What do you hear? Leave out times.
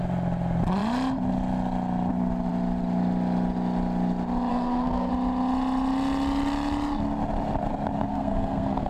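Chevrolet Corvette V8 through its stock NPP exhaust, driving.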